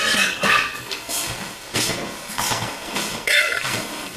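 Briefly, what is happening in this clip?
A metal serving spoon clinks and scrapes against ceramic plates as food is dished out: a series of short, sharp clinks, a few of them with a brief ring.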